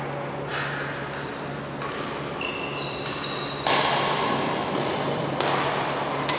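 Badminton rally: rackets strike the shuttlecock in sharp cracks every second or two, and court shoes squeak high on the sports-hall floor in between, all echoing in the hall over a steady low hum.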